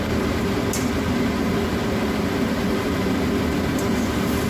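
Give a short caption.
Spatula and glass lid clicking and scraping against a nonstick frying pan while a stir-fry is turned, over a steady low hum.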